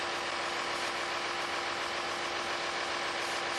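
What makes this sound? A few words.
hammer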